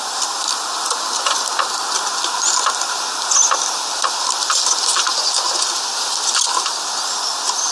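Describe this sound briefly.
Irregular clicks and taps of small birds, a European greenfinch and a great tit, pecking and cracking sunflower seeds and shuffling on a feeder's plastic tray, over a steady background hiss.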